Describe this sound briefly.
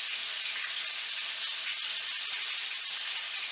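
Pieces of chicken frying in a pan, a steady sizzle.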